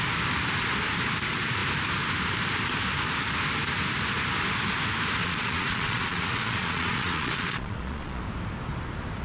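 Wood fire burning in an open fire pit, a steady hiss with scattered sharp crackles. About two-thirds of the way through it cuts off abruptly to a quieter, low outdoor rumble.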